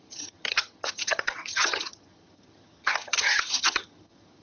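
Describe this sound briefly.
Chopsticks laying thin raw apple slices, overlapping, onto batter against parchment paper in a metal cake tin: crisp rustling and light clicks in several short bursts.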